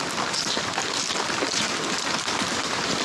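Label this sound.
footsteps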